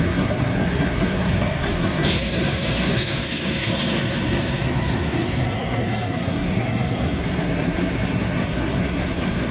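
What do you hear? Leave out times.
Covered hopper cars of a CN freight train rolling by on a curve: a steady rumble of steel wheels on rail, with high-pitched wheel squeal from the curve coming and going several times.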